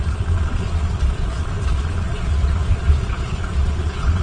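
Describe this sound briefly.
Steady low mechanical hum with a hiss over it, the constant running noise of kitchen equipment, with a few faint light ticks now and then.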